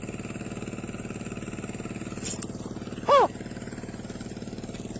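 A small engine running steadily with an even pulse. Just past the middle comes a short, loud tone that falls sharply in pitch, just after a brief hiss.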